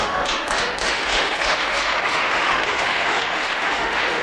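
Studio audience applauding, steady clapping throughout.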